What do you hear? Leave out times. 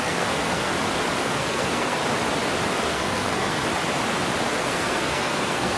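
River water pouring over a low rocky waterfall: a constant, even rushing with no breaks or changes.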